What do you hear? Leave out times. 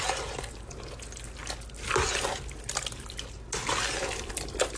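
A spoon stirring thick, chunky tomato and vegetable sauce in a stainless steel pot: wet squelching and sloshing, broken by scattered sharp knocks of the spoon against the pot.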